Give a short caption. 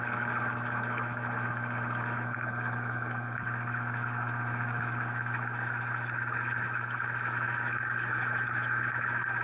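Running reef aquarium: a steady motor hum with water trickling and gurgling under it, and faint ticks scattered throughout.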